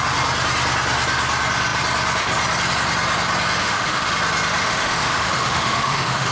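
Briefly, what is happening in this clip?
Yamaha V Star 950's air-cooled V-twin idling steadily through its aftermarket Cobra exhaust.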